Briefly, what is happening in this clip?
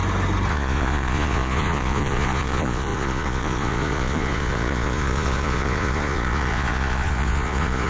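Heavy diesel engine of earthmoving machinery running steadily, with a few sharp knocks.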